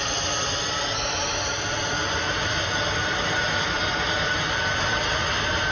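Jet airliner engines: a steady rushing noise with a whine that slowly rises in pitch, as at takeoff.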